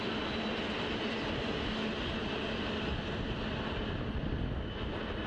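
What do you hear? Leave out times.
Freight train of tank cars rolling past.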